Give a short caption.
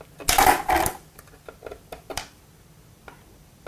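Handling noises from tool and hand work on a small acrylic-and-metal 3D printer frame.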